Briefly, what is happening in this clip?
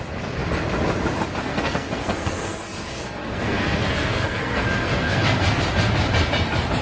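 Double-stack intermodal freight cars rolling past, the wheels clicking over the rail joints.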